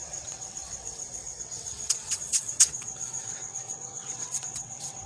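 Cricket chirping in a steady, rapid high-pitched pulse, with a few sharp clicks around the middle.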